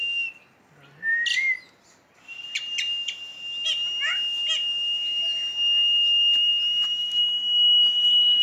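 Caged common myna giving a few short chirps and calls, one rising call about one and a half seconds in, then a quick series of brief calls. Under them runs a steady high whistling tone that breaks off for about two seconds near the start and then holds, loudest near the end.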